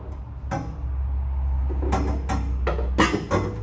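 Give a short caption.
Bent steel roll-cage tubing clanking and knocking against the car's bare body shell and the other cage bars as a cage section is worked into place.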